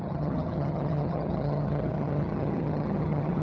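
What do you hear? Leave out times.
Go-kart engine running hard, heard close up from the kart's own onboard camera, its pitch rising and falling again and again as the driver gets on and off the throttle through the corners.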